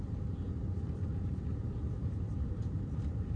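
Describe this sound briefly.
Steady low rumble of airflow and the CFM56 engines, heard inside the cabin of an Airbus A319 descending on approach. A faint steady tone sits above it, with a few faint ticks.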